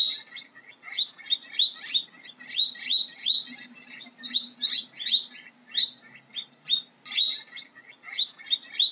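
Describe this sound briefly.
Guinea pig squeaking.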